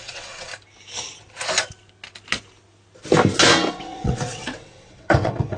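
Handling noises: a few clunks and rustles. The loudest come about halfway through and again near the end, over a low mains hum that stops partway.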